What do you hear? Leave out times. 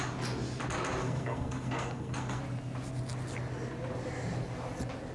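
Dry-erase marker writing on a whiteboard: a few faint, short scratches and taps.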